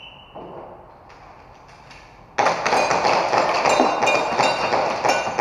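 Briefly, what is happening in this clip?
Rapid strings of airsoft pistol shots with BBs pinging off metal targets, in three spells of fire separated by short pauses, over people talking.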